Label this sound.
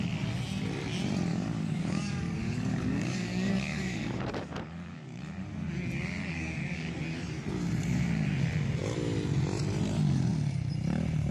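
dirt bike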